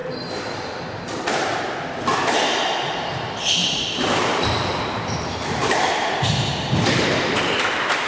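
Squash rally: the ball struck by rackets and slapping off the court walls in repeated sharp thuds, with short high squeaks of sneakers on the wooden floor.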